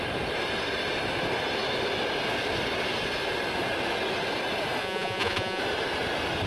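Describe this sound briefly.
Passenger coaches of an express train rolling past at speed behind an EP1M electric locomotive: a steady rumble and clatter of wheels on the rails.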